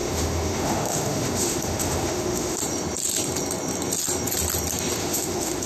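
Aluminium foil cupcake liner crinkling and crackling as it is peeled off a baked cupcake by hand, in a run of sharp crackles from about two and a half seconds in.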